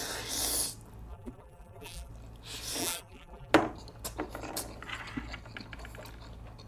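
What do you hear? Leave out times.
Close-miked eating.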